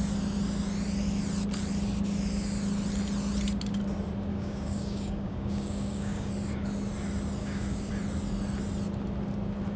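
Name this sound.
spray paint can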